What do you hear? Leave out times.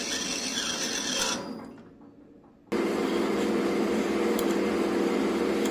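Homemade lathe cutting a thread on a brass pipe.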